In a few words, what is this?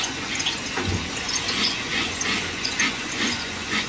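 safety razor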